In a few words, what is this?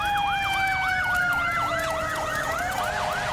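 siren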